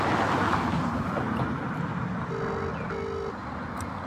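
Road traffic noise from a passing vehicle, loudest at first and fading away, with two short beeps near the end.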